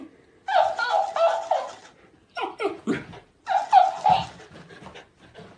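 A dog barking and grumbling in short calls at a talking hamster toy, which plays the sounds back in a higher, squeakier voice: two such exchanges, with the toy's replies the longer and higher of the calls.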